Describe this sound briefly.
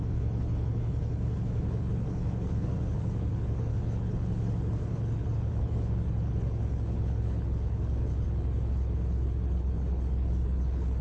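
Scania R450 truck's 13-litre six-cylinder diesel running steadily on the road, with road noise.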